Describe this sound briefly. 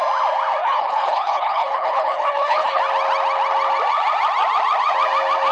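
Several ambulance sirens sounding at once and overlapping: slow wails rising and falling, rapid yelps, and alternating two-tone patterns, all loud and continuous.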